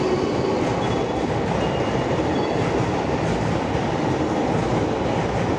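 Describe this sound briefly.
JR Hokkaido 733-series electric train running past along the platform: a steady rumble and clatter of wheels on the rails.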